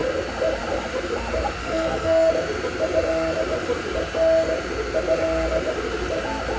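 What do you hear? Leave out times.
Sapphire Plus CoreXY 3D printer printing at 130 mm/s: its stepper motors sing short, constantly changing tones as the print head darts about, over the steady whir of the cooling fans.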